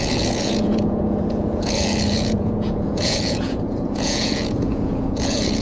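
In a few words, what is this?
fishing reel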